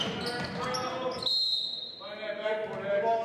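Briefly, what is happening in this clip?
Gym sounds of a high school basketball game in a large, echoing hall: many overlapping voices from players and spectators, with a ball bouncing on the hardwood.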